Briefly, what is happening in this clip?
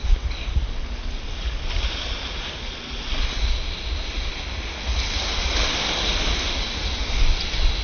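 Ocean surf washing and breaking over breakwall boulders, with wind buffeting the microphone in a constant low rumble.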